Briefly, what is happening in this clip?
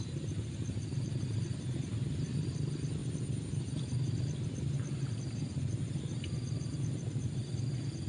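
Insects chirping in high, evenly repeating pulses over a steady low rumble.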